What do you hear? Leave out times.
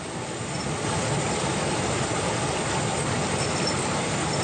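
Outdoor dusk ambience at the water's edge: a thin, steady, high insect trill over a low even hiss, with a few faint high chirps.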